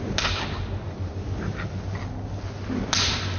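Two golf clubs held together and swung back and forth in continuous practice swings, swishing through the air: two loud swishes about three seconds apart, with fainter ones on the swings between.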